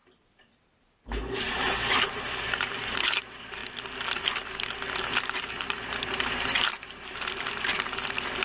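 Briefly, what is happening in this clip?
Dishwasher wash cycle heard from inside the tub.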